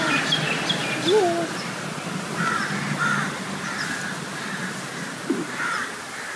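Crows cawing now and then and small birds chirping, with a few short squeaks from a toddler.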